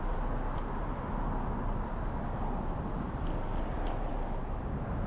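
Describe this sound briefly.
Steady rush of wind and road noise from a moving bicycle, with a constant low rumble and no clear breaks.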